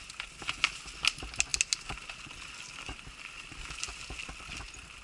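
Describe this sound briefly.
Mountain bike rolling down a bumpy dirt forest trail, heard from a camera mounted on the rider: a steady hiss of tyres and air with irregular sharp knocks and rattles as the bike hits roots and bumps.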